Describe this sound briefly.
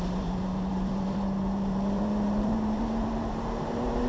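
Porsche Boxster Spyder's flat-six engine at full throttle on a race track, heard from the car.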